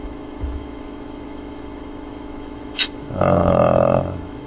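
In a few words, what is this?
room tone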